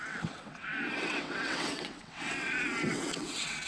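A crow-type bird (corvid) calling faintly: four short arched caws, then a longer wavering call about two and a half seconds in. A single sharp click follows just after.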